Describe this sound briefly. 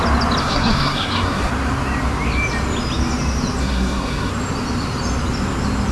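Outdoor nature ambience: a steady low rumble and hiss with scattered short, high chirps and trills of birds.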